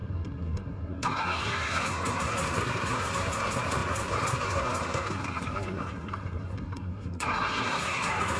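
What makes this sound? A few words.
generator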